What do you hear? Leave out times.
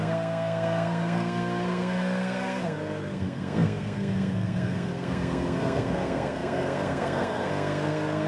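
Porsche 718 Cayman GT4 race car's naturally aspirated flat-six engine, heard from the cockpit, running hard at high revs.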